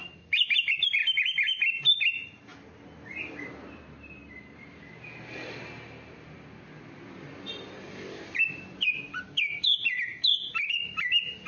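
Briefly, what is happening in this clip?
Male greater green leafbird (cucak ijo) singing in two loud outbursts of rapid, varied chirps and short whistles.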